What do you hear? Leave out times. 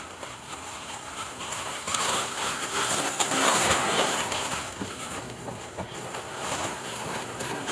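Masses of plastic ping pong balls clicking and rattling against each other as puppies wade through them, in a dense crackle that swells and fades irregularly.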